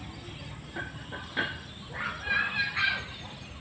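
A series of short, high animal calls in quick succession, starting about a second in and loudest around three seconds in, over a steady low background noise.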